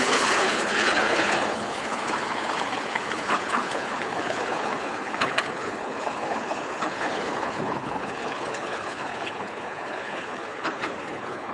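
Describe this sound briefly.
Road traffic on a bridge.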